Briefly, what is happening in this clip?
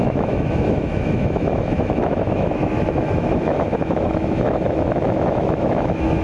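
Sport motorcycle cruising at highway speed, its engine's steady note half-buried under heavy wind buffeting on the microphone.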